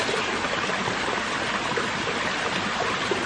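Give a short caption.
Small forest stream flowing.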